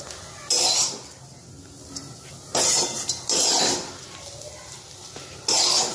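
Spatula scraping the pan and knocking against the bowl as a dry, crisp papad and onion stir-fry is scooped into a serving bowl: four short scraping clatters a second or two apart.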